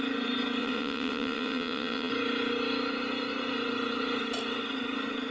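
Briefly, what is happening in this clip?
2021 Honda CRF250F dirt bike's air-cooled single-cylinder four-stroke engine running at a steady pace under way.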